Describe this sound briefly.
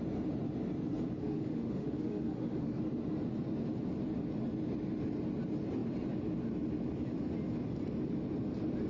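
Steady low rumble of a jet airliner's cabin in flight: engine and airflow noise heard from a window seat, unchanging throughout.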